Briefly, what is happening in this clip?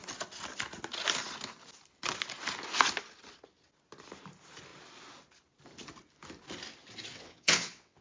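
Cardboard shipping box being cut and torn open by hand: tape slit with a small blade, cardboard ripping and rustling in irregular bursts, with a few sharp knocks as the box is handled.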